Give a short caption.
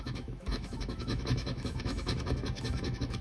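A coin scratching the latex coating off a scratch-off lottery ticket in rapid, continuous strokes.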